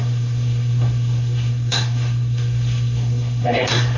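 Stirring a pot of spaghetti sauce on the stove with a utensil: two sharp clinks about two seconds apart with soft scraping between, over a steady low hum.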